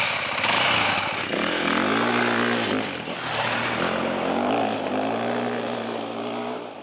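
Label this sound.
motorcycle engine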